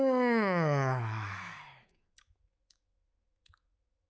a lazy yawn sound
breath, dazed, smacking, tired, yawn, breathe, sleepy, bored, drool, hazy